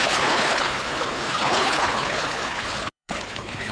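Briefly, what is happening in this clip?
Outdoor noise of wind on the microphone and open water, in several short clips joined by abrupt cuts.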